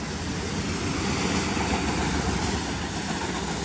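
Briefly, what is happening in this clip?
Freight autorack cars rolling past close by: a loud, steady rumble of steel wheels on rail with clatter over the rail joints. A few times high wheel squeal cuts in briefly.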